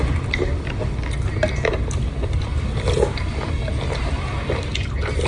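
A man chewing a mouthful of noodle soup, with scattered short clicks over a steady low hum.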